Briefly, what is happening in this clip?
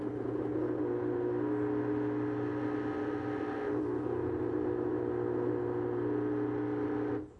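Midea HealthGuard Smart 13 kg front-load washing machine running in its drain phase.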